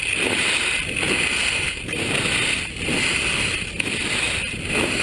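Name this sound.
skiing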